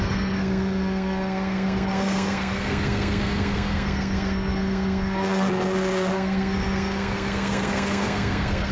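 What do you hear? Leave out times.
RC model plane's motor and propeller running steadily at a high, even drone, heard from aboard the plane.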